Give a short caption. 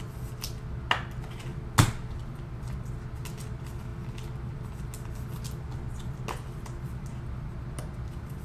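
Steady low hum with a few sharp clicks.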